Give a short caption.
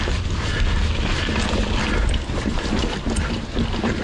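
Mongoose Ledge X1 full-suspension mountain bike ridden over a rough dirt and rock trail: tyres rolling and crunching on the ground, with the chain and frame rattling and clattering over bumps, busiest for a stretch early on. A low rumble of wind on the camera microphone runs underneath.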